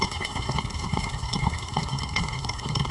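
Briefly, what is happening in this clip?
Green plastic flying-saucer hamster wheel spinning and rattling under running dwarf hamsters: a fast patter of clicks over a steady whir.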